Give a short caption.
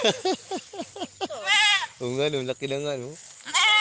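Young goat bleating: several quavering calls, two of them high-pitched, with lower calls between.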